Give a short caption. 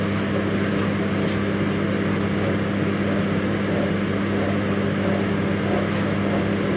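A steady low hum throughout.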